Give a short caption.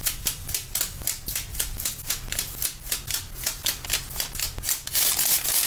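Close-up handling of dry hamster snacks and plastic packaging: small pellets rattling dense and continuous as they are stirred in a plastic tub.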